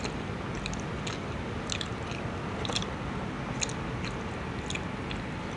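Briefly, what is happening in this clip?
Close-up eating sounds: chewing and many small crisp clicks as a battered fried fish is picked apart by hand and eaten, over a steady background hiss.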